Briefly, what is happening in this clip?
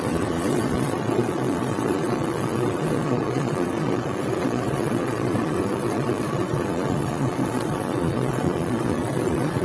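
Metal lathe running with a steady hum.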